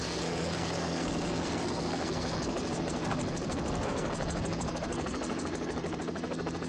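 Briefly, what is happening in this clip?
Sikorsky helicopter's turbine engines and rotor running steadily and very loud on the ground just after landing.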